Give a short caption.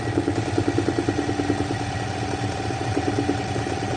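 Sewing machine running fast and steadily, stitching free-motion embroidery as the fabric is guided by hand.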